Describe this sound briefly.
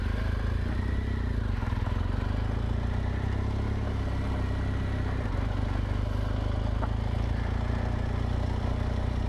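BMW R1200 GSA's boxer-twin engine running steadily under way, with tyres rolling over a gravel road.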